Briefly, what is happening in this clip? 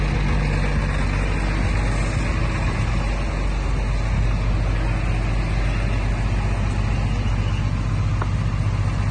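Engine of an XCMG XZ420E horizontal directional drilling rig running steadily.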